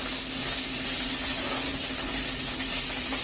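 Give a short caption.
Ginger, cumin and chilli paste with turmeric sizzling in hot oil in a metal kadai, stirred and scraped with a metal spatula, giving faint scattered clicks. A steady low hum runs underneath.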